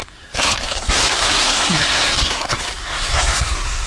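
Rustling and scuffing as an inflated Exped sleeping mat is handled and moved into a car boot, a continuous noise with a few dull knocks, starting about half a second in.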